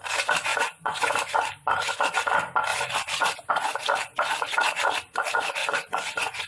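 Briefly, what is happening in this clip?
Stone pestle (ulekan) scraping and grinding on a flat stone mortar (cobek), crushing fresh red chilies, shallots and garlic into a wet spice paste. Rough, gritty rubbing strokes come in quick runs.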